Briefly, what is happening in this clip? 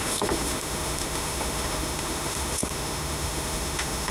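Water trickling and dripping as a wet anco lift net is raised on its bamboo frame, with a few sharp clicks and knocks. A faint steady insect trill runs underneath.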